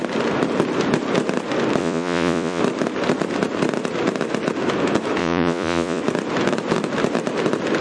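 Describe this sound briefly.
Fireworks display.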